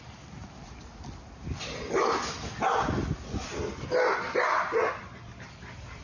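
American bully dog barking five times: two barks, a short pause, then three quick barks.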